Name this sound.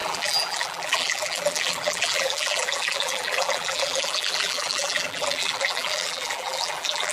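pouring liquid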